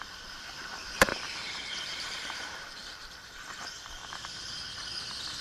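Electric go-kart driven at speed, heard from on board: a steady high-pitched whine and tyre noise on the indoor track surface. A single sharp knock about a second in is the loudest thing.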